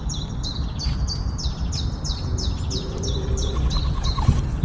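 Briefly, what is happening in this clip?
A songbird singing long runs of rapid, repeated high notes, pausing briefly between runs.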